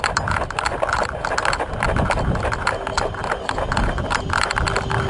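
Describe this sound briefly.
Footsteps of a paintball player running on grass, with loose kit and marker rattling in a rhythmic clatter close to the microphone.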